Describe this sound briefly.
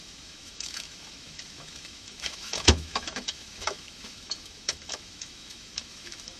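Light clicks and rattles of things being handled.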